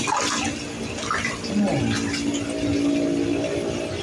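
A short splash in pond water a fraction of a second in, then quieter water noises.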